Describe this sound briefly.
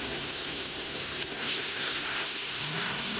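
Marinated fish steaks frying in shallow oil on a hot flat tawa griddle: a steady, dense sizzle.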